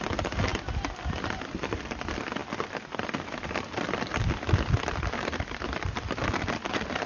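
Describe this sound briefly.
Steady rain falling, a dense even hiss of drops.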